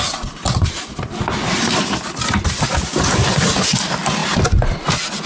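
Corrugated cardboard box being opened by hand: flaps pulled back and rubbing with a scraping rustle, with a few sharp knocks along the way.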